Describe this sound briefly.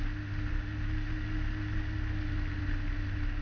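Yamaha Sidewinder snowmobile's turbocharged three-cylinder four-stroke engine running at trail speed, heard from on board with track and rushing noise.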